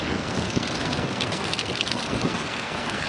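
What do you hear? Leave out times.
Street traffic: a steady hiss of tyres on a wet, slushy road as trolleybuses and cars pass.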